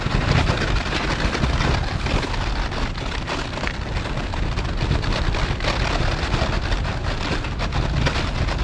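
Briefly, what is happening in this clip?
A plastic shopping bag crinkling and rustling close to the microphone as it is carried at walking pace, a dense patter of small crackles over a low rumble of wind and traffic.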